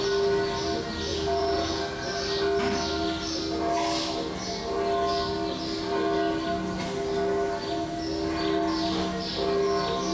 Berlin Bürknerstr., backyard window - summer sunday morning
warm and light summer morning. church bells sound changing with the wind.
Berlin, Germany, June 2010